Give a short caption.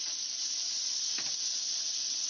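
Chopped onion, green bell pepper, leek and celery sizzling steadily in a little oil in an aluminium pot, with a few faint pops.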